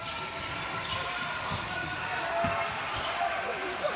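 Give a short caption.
Basketball game on an indoor hardwood court: the ball bouncing and knocking on the floor, with short squeaks from players' sneakers, under spectators' and players' voices echoing in the gym.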